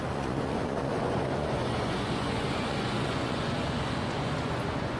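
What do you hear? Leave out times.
Distant road traffic as a steady background rumble.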